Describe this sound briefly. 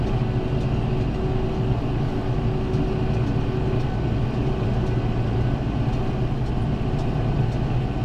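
Tractor engine running steadily, heard from inside the cab, while it pulls a PTO-driven round baler picking up a hay windrow.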